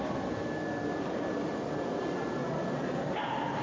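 Steady hum of a crowded hall, with a faint high whine running through it and indistinct chatter beneath; a short, louder sound with a wavering pitch comes near the end.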